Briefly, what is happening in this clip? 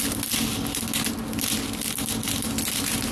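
Small plastic zip-lock bags of diamond-painting drills crinkling irregularly as they are handled and shuffled.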